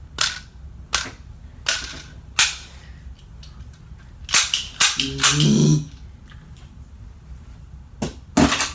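Toy cap-gun revolver firing caps: a series of sharp cracks, five at a steady pace about two-thirds of a second apart, then two close together a couple of seconds later and two more near the end. A short low pitched sound follows the pair.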